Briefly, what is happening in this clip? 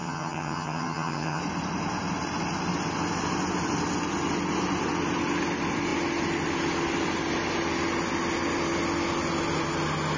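GAM tracked rice combine harvester at work, its diesel engine and threshing machinery running steadily with a low hum.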